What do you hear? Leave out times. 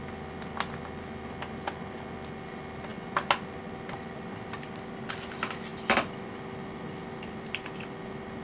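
Scattered small clicks and taps at irregular intervals, from hands handling tiny screws and a clear plastic single-board-computer case, over a steady electrical hum.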